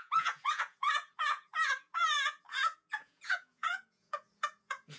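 A boy laughing hard in a long run of short, high-pitched cackles, about three a second, growing shorter and fainter toward the end.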